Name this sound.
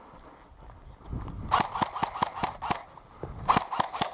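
footsteps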